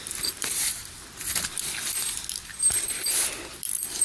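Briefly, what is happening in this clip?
Footsteps swishing and rustling through long meadow grass, an uneven run of rustles with many short light clicks.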